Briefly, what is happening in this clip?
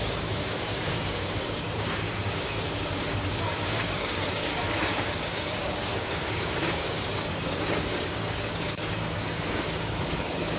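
Three-layer air bubble film machine running in production, a steady mechanical hum of motors and rollers under a constant rush of noise.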